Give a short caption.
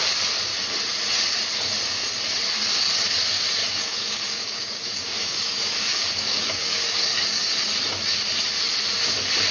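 Whole jujubes sizzling as they fry in hot oil in a kadai: a steady frying hiss.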